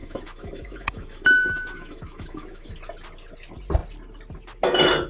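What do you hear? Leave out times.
Tap water running onto drained pasta in a plastic colander in a stainless steel sink, with small knocks and clinks of the steel pot.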